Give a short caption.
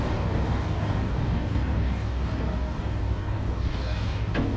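John Deere 470G track excavator's diesel engine running steadily under load while the bucket scrapes soil, with several sharp clanks of the bucket and machine as it digs.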